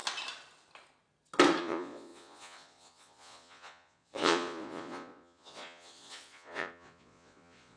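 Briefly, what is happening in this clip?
Irregular knocks and clatters of hard objects being handled.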